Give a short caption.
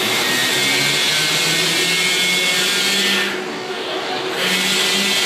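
Drive cabinet of an impulse roller coaster's linear induction motors running under load during a launch.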